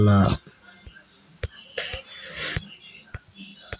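A man's voice stops about half a second in. After that it is nearly silent except for about half a dozen faint, sharp clicks and a soft, breathy hiss in the middle.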